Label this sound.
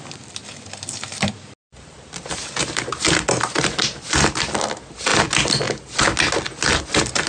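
slime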